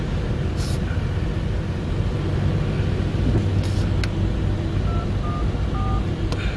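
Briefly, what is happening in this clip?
Steady low rumble heard inside a car's cabin while it creeps along in slow motorway traffic with lorries alongside: engine and traffic noise.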